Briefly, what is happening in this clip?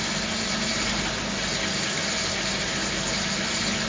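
Charmilles Robofil 440 CC wire EDM machine running: dielectric water jetting steadily from the wire-guide head onto the workpiece, over the steady hum of the flushing pump.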